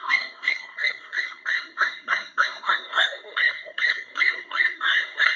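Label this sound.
seriema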